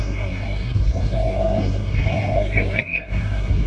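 Birds calling: a few short, low-pitched calls in the middle and faint higher chirps, over a steady low hum.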